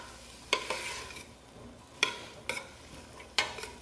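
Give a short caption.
A utensil stirring and scraping onions and garlic in a stainless steel stockpot, each stroke clinking and ringing briefly on the metal. Under it is a faint sizzle of the onions and garlic sweating in oil over medium heat.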